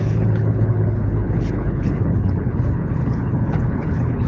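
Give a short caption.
Car engine and road noise heard from inside the cabin while driving, a steady low hum.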